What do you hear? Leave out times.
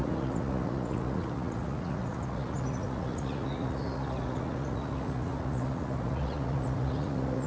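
Cessna 177 Cardinal light aircraft passing high overhead: the steady droning hum of its four-cylinder piston engine and propeller. Small birds chirp now and then.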